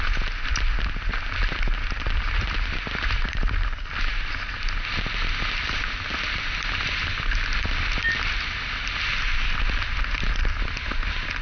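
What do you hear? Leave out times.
Santa Cruz Bronson mountain bike descending a wet dirt trail: a steady crackling hiss of tyres over wet dirt and gravel with scattered clicks and knocks, over a low wind rumble on the helmet-mounted camera's microphone.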